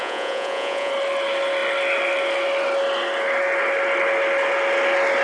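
Aristo-Craft B&O Pacific large-scale model steam locomotive running, growing louder as it approaches, its QSI sound decoder and drive mixing a steady hiss with a steady held tone from about half a second in.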